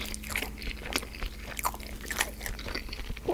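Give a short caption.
Close-miked eating: chewing and mouth sounds of McDonald's hotcakes, with sharp clicks and scrapes of a plastic fork against the food tray, over a faint steady low hum.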